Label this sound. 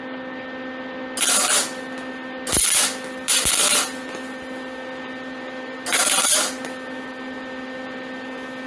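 welder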